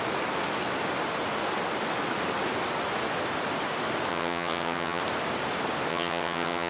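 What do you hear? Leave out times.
Heavy rain falling steadily, with scattered sharp drop ticks over the even hiss.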